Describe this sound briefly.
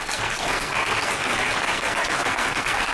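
An audience applauding.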